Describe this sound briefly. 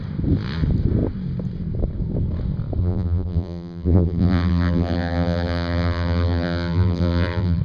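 Dirt bike engines running and revving, the pitch rising and falling with the throttle.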